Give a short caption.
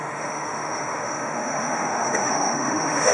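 Train of wagons and coaches rolling slowly on a heritage railway.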